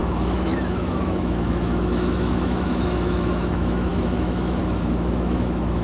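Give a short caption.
JCB backhoe loader's diesel engine running steadily under load as the machine works loose rock, with a few faint clanks.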